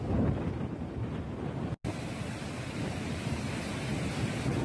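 Wind rushing over a phone's microphone, a steady noisy roar that cuts out for an instant about two seconds in and comes back with more hiss.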